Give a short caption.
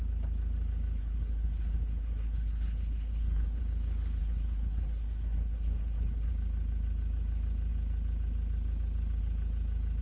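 Safari game-drive vehicle's engine idling, a steady low rumble that holds even throughout, with a few faint clicks.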